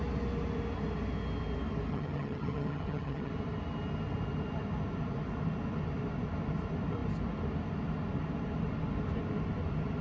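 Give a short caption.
Cabin noise of a Cessna Citation XLS business jet taxiing: the steady rumble and faint whine of its two Pratt & Whitney PW545B turbofans at low power, heard from inside the cabin.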